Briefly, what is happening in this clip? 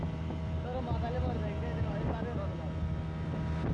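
Speedboat's outboard motor running steadily at speed, a constant low engine drone.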